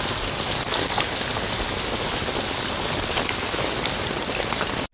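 Whole quail deep-frying in hot oil in a wok: a steady sizzle studded with sharp crackles and pops. It drops out for an instant near the end.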